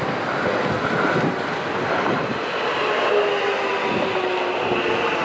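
JR West 521 series electric multiple unit, two sets coupled, running past at close range. Continuous wheel-on-rail rumble with irregular knocks, under a motor whine whose tones drift slowly down in pitch.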